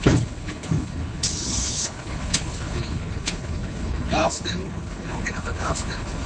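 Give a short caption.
Plaxton Beaver 2 minibus heard from inside the passenger cabin while driving.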